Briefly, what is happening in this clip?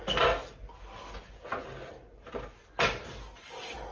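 Knocks and clatter of a stepladder being climbed.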